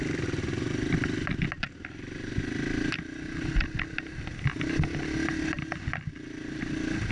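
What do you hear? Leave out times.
Dirt bike engine revving up and down, the throttle opening and closing over and over while riding a rough trail, with frequent sharp knocks and rattles from the bike jolting over bumps.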